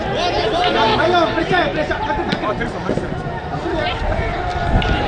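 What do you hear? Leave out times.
Rugby players shouting and calling to each other across the pitch, many overlapping voices with no clear words, broken by a couple of sharp short knocks.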